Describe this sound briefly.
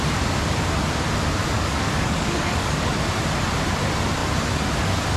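Loud, steady rush of water pumped in a thin fast sheet up the slope of an indoor surf simulator, with a bodyboarder riding on it.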